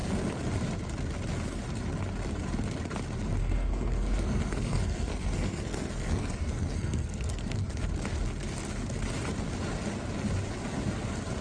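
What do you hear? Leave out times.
Heavy rain pouring steadily in a thunderstorm, with wind gusting on the microphone.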